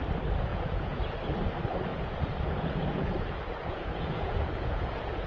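Steady rush of a shallow river running over rocks, with some low wind rumble on the microphone.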